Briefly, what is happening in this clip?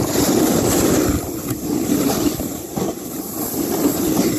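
Snowboard sliding through soft, loose snow on a descent: a rushing whoosh that swells and fades as the board turns, with wind buffeting the microphone.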